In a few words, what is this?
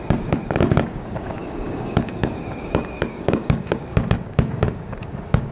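fireworks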